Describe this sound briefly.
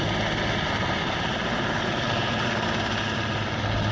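Helicopter flying off just after takeoff, a steady engine and rotor drone with a constant low hum.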